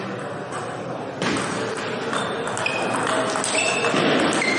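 Table tennis rally: the ball clicking off bats and table about twice a second, each hit with a short high ping, starting about one and a half seconds in.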